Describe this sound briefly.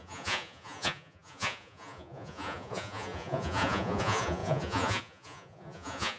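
Twin-cylinder slide-valve, flame-ignition hit-and-miss gas engine running loud, with sharp exhaust reports and knocks that come in runs and ease off between them.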